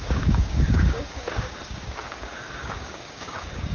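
A few faint footsteps on dirt in the first second or so, then quiet outdoor ambience.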